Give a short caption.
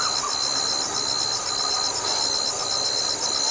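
Insects chirring steadily.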